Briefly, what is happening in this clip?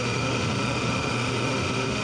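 Gas furnace running with a steady rush and hum.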